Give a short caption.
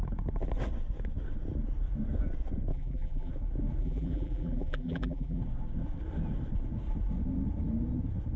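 A vehicle's engine and road noise heard from an onboard camera while driving.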